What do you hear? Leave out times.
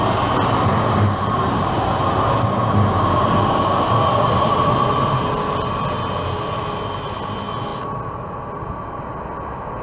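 Electric trams running on street track.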